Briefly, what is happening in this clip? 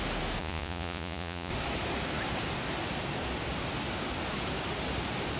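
High Force waterfall rushing steadily, a continuous even wash of falling water with no change in level.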